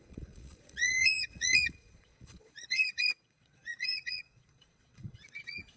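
Eagle calling: a string of loud, high yelps that each rise then level off, coming in twos and threes and growing fainter near the end.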